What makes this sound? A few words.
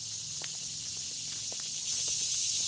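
insects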